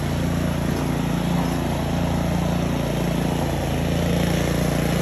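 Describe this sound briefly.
DR Field & Brush Mower's engine running steadily under load.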